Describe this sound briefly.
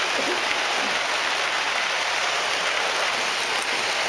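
Lionel model trains running on the layout track, their wheels and motors making a steady, hissing rush of rolling noise as cars pass close by.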